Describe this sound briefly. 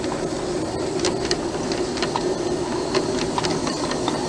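G-scale model freight train rolling along outdoor track: a steady rumble of wheels and motor with a high hiss, and many sharp clicks as the wheels pass over rail joints.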